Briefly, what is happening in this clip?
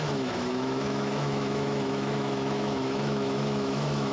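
Dodge Ram pickup's engine running hard at high, steady revs while pulling a weight-transfer sled.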